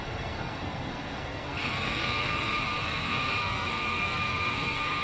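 Truck assembly-plant machinery: a steady background noise, joined suddenly about two seconds in by a high-pitched whine of several held tones that does not change pitch.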